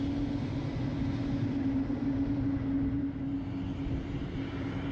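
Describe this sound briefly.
Jet airliner engines running close by.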